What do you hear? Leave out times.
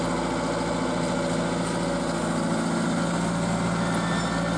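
Diesel engine of a Liebherr road-rail excavator running steadily.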